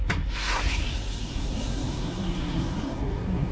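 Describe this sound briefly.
Steady low rumble of city traffic and building machinery. Early on there are a few clicks and a hissing rustle as sheer curtains brush over the microphone.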